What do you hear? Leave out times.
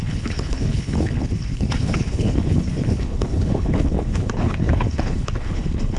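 Banshee Spitfire mountain bike descending rough rocky singletrack at speed: tyres rumbling over dirt and rock, with frequent sharp knocks and rattles from the bike over the rough ground. Wind buffets the camera microphone throughout.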